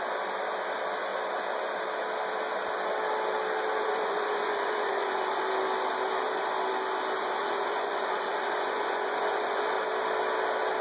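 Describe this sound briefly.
Small electric blower fans of a homemade tornado machine running steadily.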